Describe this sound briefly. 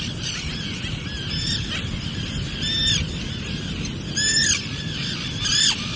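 Common terns calling, a dense colony chorus of many overlapping rising-and-falling calls.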